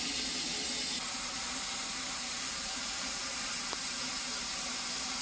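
Steam hissing steadily from a standing narrow-gauge steam locomotive.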